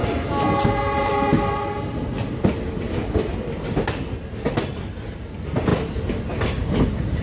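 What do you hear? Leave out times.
HO-scale model train running past, its wheels clicking rapidly over the rail joints and turnout.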